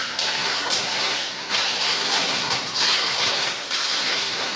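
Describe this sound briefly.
Steady, dense clatter of stainless-steel plates and bowls being thrown and stacked into big steel tubs, with short metallic rings among the crashes.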